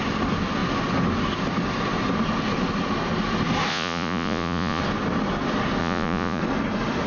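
Steady road noise inside a moving car at highway speed: engine and tyre drone with a low rumble, and a short hiss about four seconds in.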